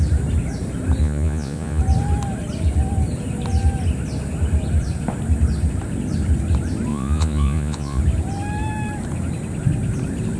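Short rising-and-falling animal calls, singly and in small clusters and more frequent in the second half, over irregular low rumbling thumps.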